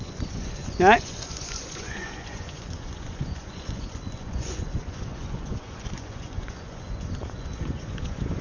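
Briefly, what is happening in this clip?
Bicycle rolling along a rough gravel track.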